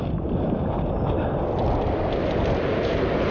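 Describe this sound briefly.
Sea surf: a steady low rumble.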